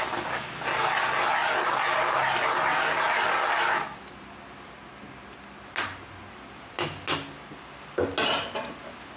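A spatula stirring and scraping bagoong (shrimp paste) sautéing with garlic and onion in a wok, a dense scraping for about four seconds. Then a few sharp clinks of the utensil against the pan.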